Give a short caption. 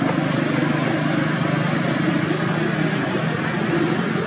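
A motor vehicle's engine running steadily, a constant low hum under an even hiss.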